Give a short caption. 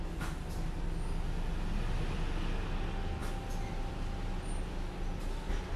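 Engine of a Heuliez GX 317 natural-gas (GNV) city bus running steadily at low speed, with a few sharp clicks.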